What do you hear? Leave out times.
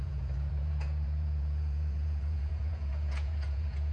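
Steady low drone of a running vehicle, with a few scattered clicks and light knocks over it.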